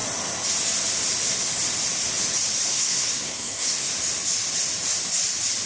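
Gas brazing torch flame hissing steadily on the joint of a copper pipe and a brass adapter, growing brighter less than half a second in. The joint is being heated until the copper and brass both glow red, ready for the silver brazing rod.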